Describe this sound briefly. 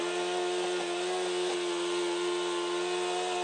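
Modified John Deere garden tractor's engine at full throttle, pulling a stoneboat sled.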